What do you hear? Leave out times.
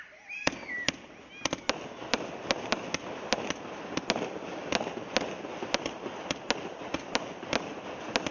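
A 57-shot 500-gram fireworks cake firing.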